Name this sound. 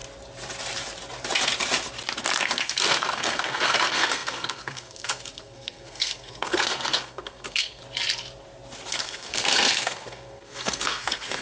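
paper bag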